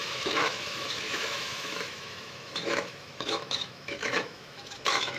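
Onion-tomato masala with freshly added ground mint paste sizzling in a pressure cooker as a metal spoon stirs it, scraping against the pot several times. The sizzle grows quieter toward the end.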